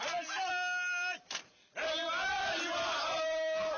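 Marching men's shouted chant: one voice calls out a long shout, a single sharp crack follows, then the group answers together, ending on a held note.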